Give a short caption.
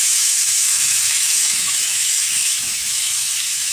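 Potato gnocchi, frozen peas and butter sizzling in a hot frying pan as the butter melts, the hiss slowly fading. The pan is shaken on the hob.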